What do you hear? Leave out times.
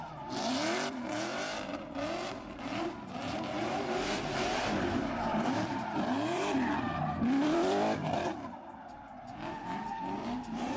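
A drifting car's engine revving hard, its pitch climbing and falling over and over as the car slides, over a steady loud squeal of tyres spinning and skidding on the tarmac.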